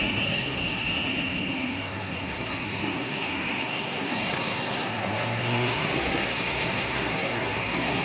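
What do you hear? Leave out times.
Road traffic of motorcycles riding past.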